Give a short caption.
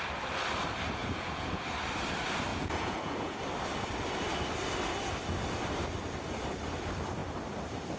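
Jet engines of a Virgin Atlantic widebody twin-jet airliner running as it taxis and turns on the runway.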